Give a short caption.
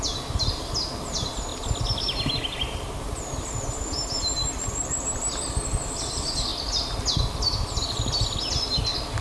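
Songbirds singing: repeated quick trilled phrases, several with a high rising note, over a low steady rumble.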